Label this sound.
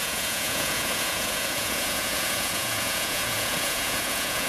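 firework fountain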